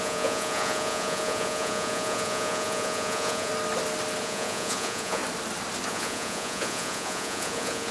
Soundscapes > Urban
Part of my "Aeolian Harp" pack. An interior domestic soundscape, with an aeolian harp playing in the wind as it begins to rain. The aeolian harp sits in a windowsill with the breeze coming in through the window. The aeolian harp is a prototype that I have made, and is constructed of maple plywood and mahogany, with nylon guitar strings tuned in unison to G3. This has been edited, with various cuts crossfaded due to wind noise that I had not accounted for. Featuring:
rain
wind in trees outside, rustling bushes and leaves
sounds of human activity inside and outside, including shuffling of drawing pencils in a case
Recorder: Sony PCM-D50, 90-degree mic pattern, no wind sleeve.